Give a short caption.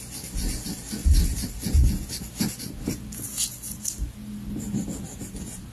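Pastel pencil scratching and rubbing on textured pastel paper in short stretches of strokes.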